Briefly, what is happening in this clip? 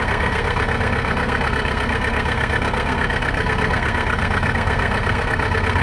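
An engine or motor running steadily at idle, a constant mechanical drone.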